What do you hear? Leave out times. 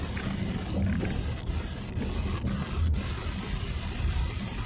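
Car engine and road noise heard from inside a moving car.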